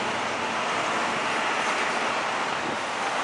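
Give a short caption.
A loaded hopper freight train's rear end going by.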